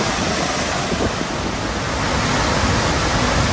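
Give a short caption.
Tad Yuang waterfall in heavy flow: a steady, even rush of falling water and spray, with wind on the microphone.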